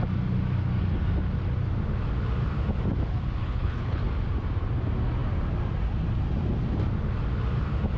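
Steady wind noise on the microphone over a motorcycle's engine and road noise, riding through slow traffic. A low hum runs evenly throughout.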